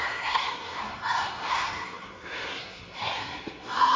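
Cheerleading squad shouting a cheer in unison, a rhythmic chant of short yelled phrases.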